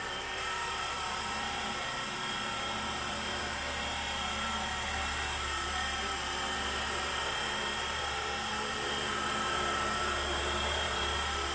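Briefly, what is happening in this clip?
E-flite Blade SR120 micro electric RC helicopter in flight: a steady high-pitched whine from its electric motors and spinning rotors, its pitch wavering slightly as it manoeuvres.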